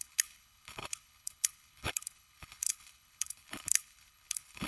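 Opened automotive relay clicking as its switch is flipped on and off, the armature pulling in and dropping out so the contacts close and open. A string of sharp clicks, a couple a second, some in close pairs.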